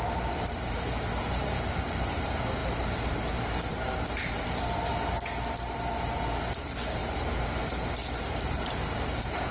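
A steady low background hum, with a few scattered faint clicks and creaks as a 3/8 NPT thread tap is turned by hand with locking pliers into a plastic intake tube.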